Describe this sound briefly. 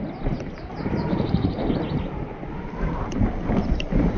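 Inflatable paddleboard being dragged over grass with the camera mounted on it.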